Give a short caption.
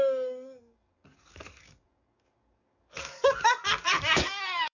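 A man wailing in exaggerated crying.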